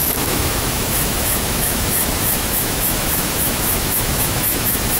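Red chalk pencil hatching on toned drawing paper: faint, quick scratchy strokes, about three or four a second.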